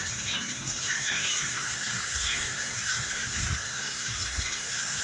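Heavy rain falling as a steady hiss, with brief low bumps now and then.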